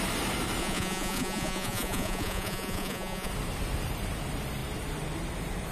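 Diesel coach bus engine running as the bus drives off across the lot, a steady rumble that slowly fades as it moves away.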